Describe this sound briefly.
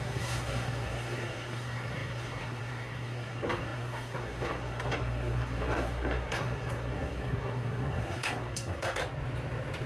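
Pan of noodles cooking on a lit gas burner.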